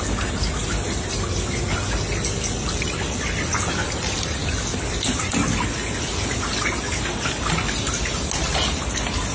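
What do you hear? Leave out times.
Shallow water dripping and trickling, with small splashes as a person wades in rubber boots and dips a hand into the water.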